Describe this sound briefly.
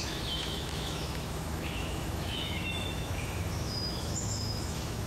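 Songbirds chirping and singing outdoors, many short calls one after another, over a steady low hum.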